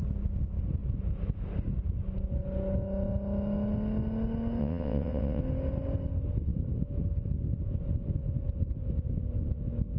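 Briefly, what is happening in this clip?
2004 VW R32's 3.2-litre VR6 through a BlueFlame non-resonated cat-back exhaust, pulling hard with a rising note.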